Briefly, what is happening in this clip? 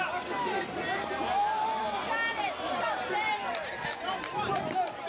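A cheer squad yelling and whooping together, many voices at once.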